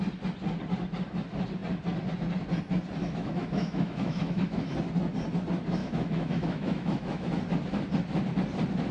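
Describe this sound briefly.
Model railway train running, its wheels clicking over the rail joints over a steady hum.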